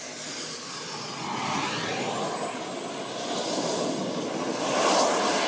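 Radio-controlled model jet's engine, a loud steady rushing noise with a faint high whine, swelling as the model comes in fast on landing and runs off the runway into the grass, a crash landing.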